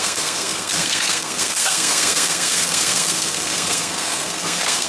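Clothes in clear plastic bags rustling and crinkling as they are rummaged through in a pile, with two sharp knocks, about half a second in and near the end.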